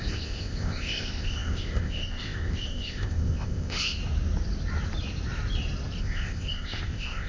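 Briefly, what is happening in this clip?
Several birds calling and chirping together, with quick trills of short repeated notes, over a steady low rumble of outdoor background noise.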